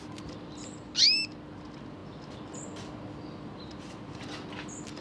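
Caged songbird calling: one loud upward-sweeping whistle about a second in, with a few short high chips before and after, over a faint steady hum.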